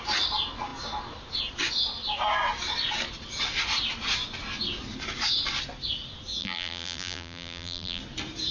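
Small birds chirping repeatedly in short high calls, with a few light clicks and rustles from a rag and metal parts being handled.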